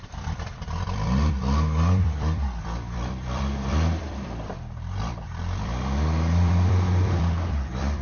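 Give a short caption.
First-generation Toyota pickup's engine revving up and down repeatedly as the truck crawls over rocks.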